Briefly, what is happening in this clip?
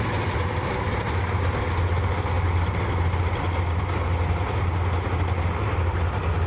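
Self-propelled combine harvester running under load while cutting wheat.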